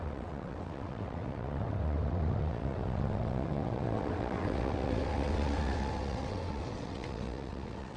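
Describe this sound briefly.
City street traffic noise with low wind rumble on the microphone.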